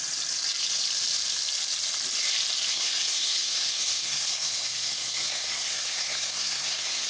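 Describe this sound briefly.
Tilapia fish frying in hot oil in a kadai: a dense, steady sizzle that starts suddenly as the fish goes into the oil.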